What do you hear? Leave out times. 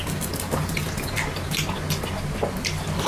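A person slurping noodles from a bowl.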